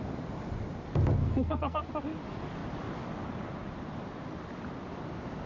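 Sea surf washing steadily against a rocky shore, with a short gust of wind buffeting the microphone a little over half a second in.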